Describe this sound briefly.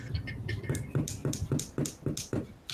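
Quick strokes on drawing paper.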